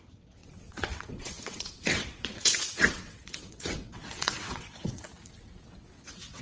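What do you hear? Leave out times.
Hands poking, pressing and stretching a large glossy slime mixed with clay and glitter, giving sticky crackling and clicking sounds in irregular bursts with short quieter pauses.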